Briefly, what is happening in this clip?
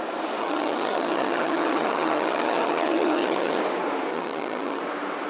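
Toden Arakawa Line tram passing close by: the rumble of its wheels on the rails.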